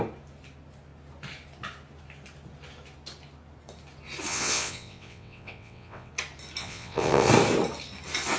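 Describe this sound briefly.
Close-up eating sounds: a fork clicking and tapping against a plate, with one sharp knock.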